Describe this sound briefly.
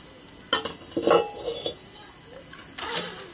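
Metal cookware being handled: a black wok and pots clanking and scraping, metal on metal, as the wok is set onto an iron ring stand over a wood fire. A string of separate clanks.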